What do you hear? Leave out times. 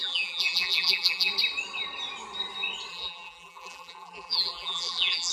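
Wild songbirds chirping and trilling, with many short, rapid high notes and runs of repeated notes coming and going, over a faint steady insect-like drone.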